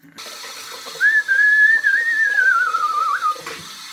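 Water running from a bathroom tap into the sink, turned on half a second in. Over the middle of it sounds a single high whistling note that wavers and slowly falls in pitch before it stops.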